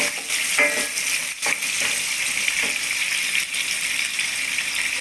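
Sliced onion, garlic, ginger and chilies sizzling steadily in hot oil in a stainless steel pot, with a wooden spoon stirring and knocking against the pot a few times in the first couple of seconds.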